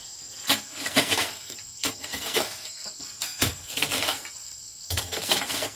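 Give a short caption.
A shovel scraping and knocking against dirt and rubble on an earth floor, in irregular strokes, over a steady high chirring of insects.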